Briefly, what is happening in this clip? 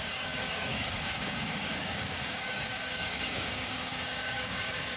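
Hart 40-volt brushless turbo fan leaf blower running.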